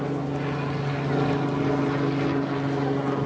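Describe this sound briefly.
A steady motor drone that shifts slightly in pitch a couple of times, with people's voices over it.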